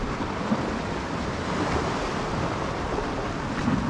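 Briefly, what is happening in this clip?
Sea water washing against shoreline rocks, with wind gusting on the microphone a few times.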